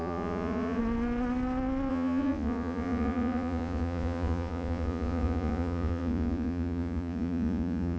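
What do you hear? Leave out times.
Inline-four sport motorcycle engine under way. It holds steady.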